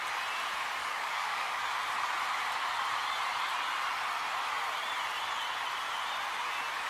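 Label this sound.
audience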